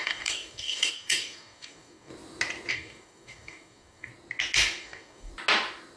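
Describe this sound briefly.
Steel and brass parts of a Pietta Colt-pattern black-powder revolver clicking and knocking together as it is handled and reassembled.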